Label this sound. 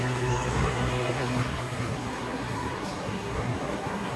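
traffic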